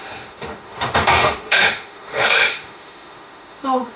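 Dishes and cutlery clattering and knocking together as they are handled, in a few short clatters, the loudest about two and a half seconds in.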